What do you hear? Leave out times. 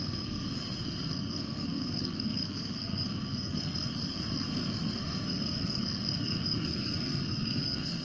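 Wind buffeting an outdoor camera microphone.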